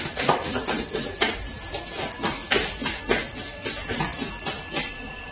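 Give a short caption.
A deck of tarot cards being shuffled and handled by hand, giving faint, irregular card snaps and taps.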